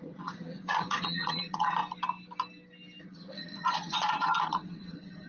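Steel pliers clicking and clinking against the brass fitting of a refrigeration gauge manifold as a gauge head is turned down tight onto Teflon-taped threads, in three bursts of quick clicks. A low steady hum runs underneath.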